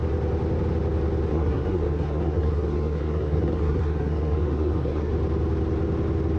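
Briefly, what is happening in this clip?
Ursus tractor's diesel engine running steadily under way, heard from the driver's seat in the cab.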